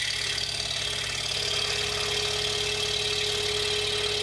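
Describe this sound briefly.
Scroll saw switching on and running steadily, its reciprocating blade cutting along a line through a wooden board, with a steady motor hum and the hiss of the cut.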